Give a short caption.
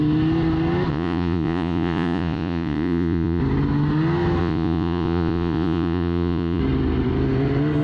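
2002 Arctic Cat ZR 800 Cross Country snowmobile's two-stroke engine running hard while riding, its pitch rising and falling with the throttle.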